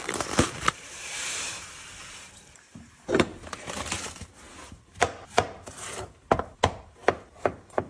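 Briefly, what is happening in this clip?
Chicken sizzling in oil in a frying pan.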